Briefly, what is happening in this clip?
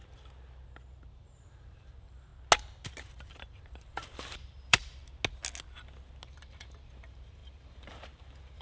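Hatchet splitting kindling on a wooden chopping block: a few sharp chops.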